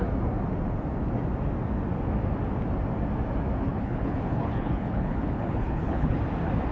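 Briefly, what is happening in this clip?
Steady outdoor urban background noise, mostly a low rumble.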